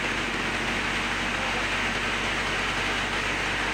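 SB30 rice mill running steadily, driven by the engine behind it: a constant mechanical noise of grain passing through the mill, with a steady low engine hum underneath.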